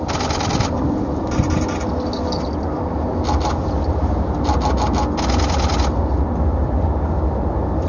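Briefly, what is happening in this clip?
Camera shutters firing in short bursts of continuous shooting, about eight runs of rapid clicks at irregular intervals, over a steady low rumble.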